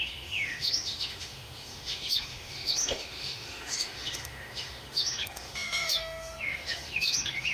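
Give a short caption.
Small birds chirping over and over, many short high calls overlapping.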